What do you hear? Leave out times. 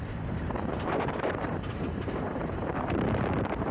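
A vehicle driving along an unpaved dirt road: a steady noise of engine and tyres on the loose surface, swelling louder several times.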